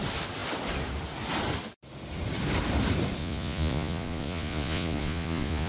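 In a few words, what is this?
wind noise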